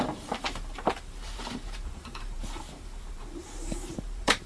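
Handling noise as a motorcycle helmet in a cloth drawstring bag is lifted out of its cardboard box: soft rustling of fabric and cardboard with scattered light knocks, and one sharp click about four and a half seconds in.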